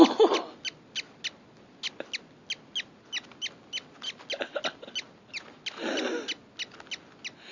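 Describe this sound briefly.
Budgerigar chick, five days old, peeping over and over.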